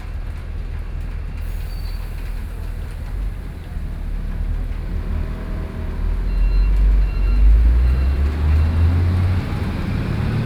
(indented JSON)
{
  "title": "Muzha District, Taipei - Rainy Day",
  "date": "2013-09-30 17:47:00",
  "description": "Rainy streets, Sony PCM D50 + Soundman OKM II",
  "latitude": "24.99",
  "longitude": "121.56",
  "altitude": "25",
  "timezone": "Asia/Taipei"
}